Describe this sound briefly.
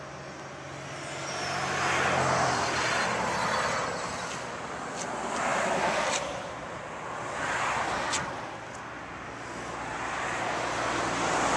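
Road traffic going by.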